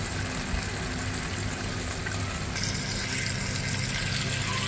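A pot of laing simmering over a steady low hum, then, a little over halfway, tap water running into a stainless-steel sink onto chili peppers, growing louder near the end.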